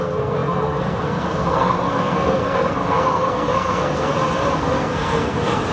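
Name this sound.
hydroplane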